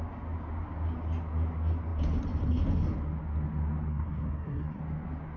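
Doppelmayr eight-passenger gondola cabin riding the haul rope, heard from inside the cabin: a steady low hum and rumble, with a brief louder rattle a little over one and a half seconds in.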